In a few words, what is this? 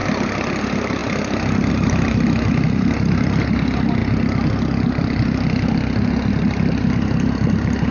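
outboard motor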